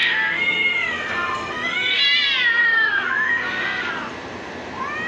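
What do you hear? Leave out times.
Domestic cats yowling at each other in long, wavering, drawn-out howls that rise and fall in pitch, in four bouts.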